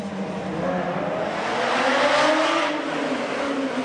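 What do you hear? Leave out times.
Ferrari sports cars, among them a Ferrari 360 Spider, driving past one after another, engines revving up and easing off again and again.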